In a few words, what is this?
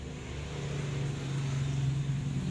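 vehicle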